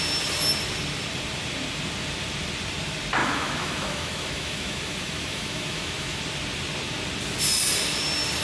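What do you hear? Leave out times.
Salvamac Classic 50 automatic crosscut saw cutting boards over a steady hum of machinery.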